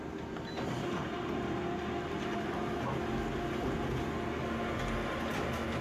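Colour office copier starting a copy job: after a faint high beep, its motors and rollers start up about half a second in and keep running steadily, with a few low knocks as the sheet is fed through to the output tray.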